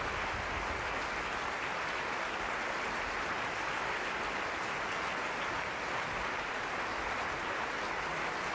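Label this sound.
audience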